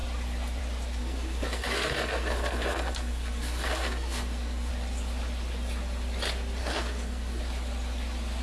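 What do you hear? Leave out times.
Root barrier cloth rustling as it is handled and tucked down into a plastic barrel.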